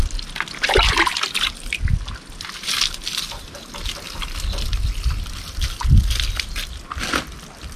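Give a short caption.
Water pouring and splashing over a dog's wet coat during a bath, in irregular splashes with a few low thumps.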